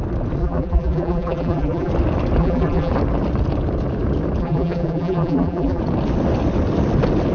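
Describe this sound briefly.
Steady, deep rushing rumble of a churning lava lake, with a few faint crackles.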